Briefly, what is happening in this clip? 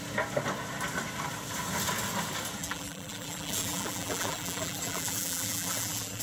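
Hitachi Zaxis 130 excavator's diesel engine running steadily under load while its bucket digs and drops broken concrete rubble.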